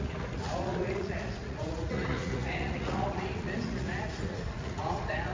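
Hoofbeats of several ridden horses moving over the soft dirt of an arena floor, with people talking at the same time.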